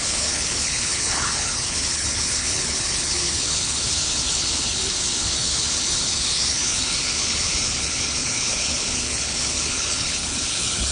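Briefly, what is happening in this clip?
Aerosol foam interior cleaner fizzing on a door panel: a steady, even hiss as the bubbles pop.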